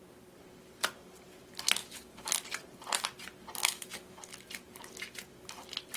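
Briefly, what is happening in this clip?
Red slime made from clear slime and eyeshadow being squished and pressed by hand.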